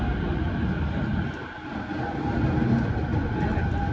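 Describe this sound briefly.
Onboard running noise of a JR 209 series (2100 subseries) electric commuter train: a steady rumble of wheels on rail with a few knocks early on and a faint steady whine, as the train draws into a station.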